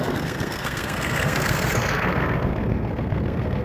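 Tractor engine running close by, a steady low rumble, more muffled from about halfway through.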